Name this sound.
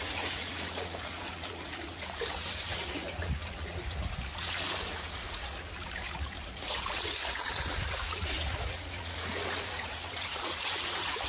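sea waves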